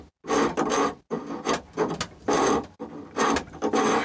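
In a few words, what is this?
rasp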